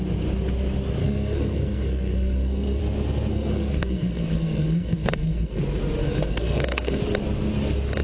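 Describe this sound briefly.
Jeep Cherokee XJ engine revving up and down again and again.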